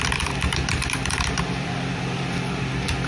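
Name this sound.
mechanical keyboard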